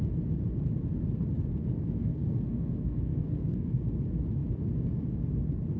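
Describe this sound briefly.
Boeing 737-900 with CFM56-7B turbofan engines running: a loud, steady low rumble that holds even throughout, with no spool-up or change in pitch.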